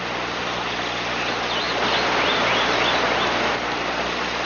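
Stream water flowing over rocks, a steady even hiss, with a bird chirping a quick run of short notes through the first few seconds.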